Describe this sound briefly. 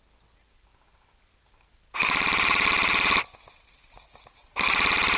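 An airsoft gun firing on full-auto: three bursts of rapid shots.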